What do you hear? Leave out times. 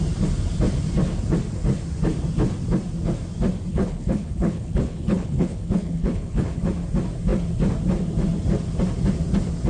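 Steam tank locomotive working along the line, heard from the open window of the carriage behind it: regular exhaust beats with steam hiss over a rumbling run.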